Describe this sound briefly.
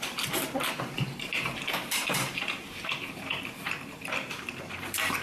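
Close-up chewing of a soup dumpling: many small wet, smacking mouth clicks.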